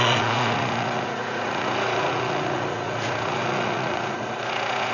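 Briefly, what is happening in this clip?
Hydraulic shop press's pump motor running with a steady hum while the press pushes a bushing into an excavator H-link bore.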